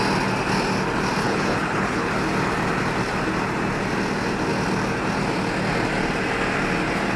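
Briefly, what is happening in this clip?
Tractor engine running steadily at a constant speed, turning the orchard sprayer's pump through the PTO shaft to stir the spray mix in the tank.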